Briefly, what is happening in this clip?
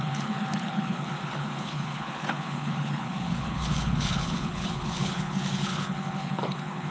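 Paint being spread by hand over the canvas skin of a teardrop trailer's roof: a steady rubbing of the applicator on the fabric, with scattered small knocks, over a constant background hum.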